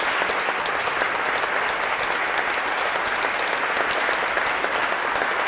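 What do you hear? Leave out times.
Audience applauding steadily, a dense crowd of hand claps that goes on without a break.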